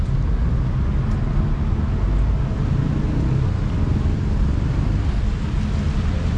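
Steady city street noise: an even rumble of road traffic.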